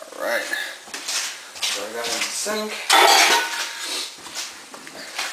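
A table knife scrapes and clinks against a glass Pyrex baking dish as it is drawn through the pudding cake to finish the cuts. The loudest scrape is brief and comes a little past the middle. Short murmured voice sounds come in between.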